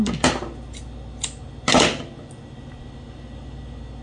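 A person's short wordless vocal sound, a couple of light clicks, then a loud breathy burst about two seconds in, made while fiddling to thread yarn through a darning needle's eye.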